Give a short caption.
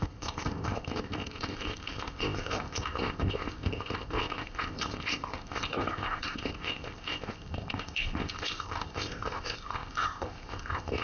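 A person chewing and biting food close to the microphone, with many sharp, irregular mouth clicks.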